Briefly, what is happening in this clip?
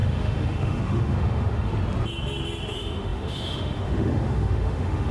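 Street traffic.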